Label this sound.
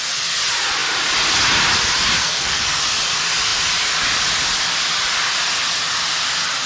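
jet suit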